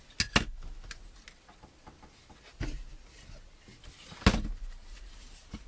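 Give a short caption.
Handheld craft paper punches clacking as shapes are punched out of paper, with paper rustling and tools knocking on a wooden tabletop. The sharp clicks come irregularly.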